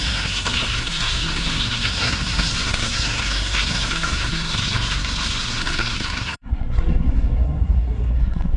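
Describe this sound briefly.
Frog legs deep-frying in a basket of hot oil on a camp stove.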